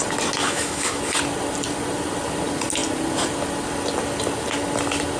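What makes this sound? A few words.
sample packet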